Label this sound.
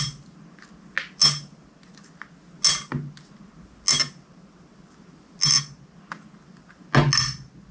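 slime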